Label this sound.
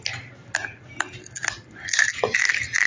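chewing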